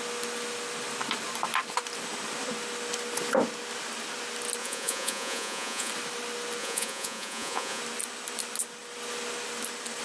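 Small plastic clicks and taps of a white plastic power bank case being handled and closed up, with one louder knock a little under three and a half seconds in and a quick run of small ticks later on.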